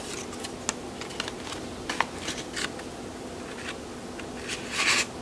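Paper pages and a card tag handled by hand: scattered light taps and clicks, and a brief rustle of paper sliding about five seconds in as a tag is drawn from its pocket.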